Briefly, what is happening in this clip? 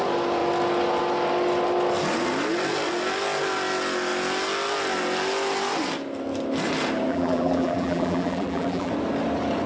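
Drag car's V8 engine running loud at the strip.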